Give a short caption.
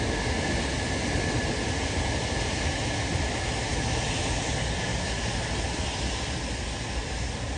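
Antonov An-225 Mriya's six turbofan engines running at taxi power as the aircraft turns on the runway.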